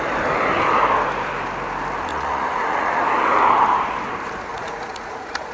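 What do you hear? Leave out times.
Road traffic.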